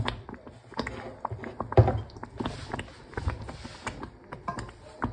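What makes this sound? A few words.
utensil stirring pot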